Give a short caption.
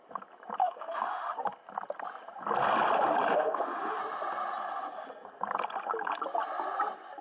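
Scuba diver breathing through a regulator underwater.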